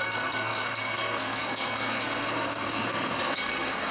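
A KME fire engine's diesel engine idling steadily, with a thin steady high tone over it that breaks off about two seconds in and comes back near the end.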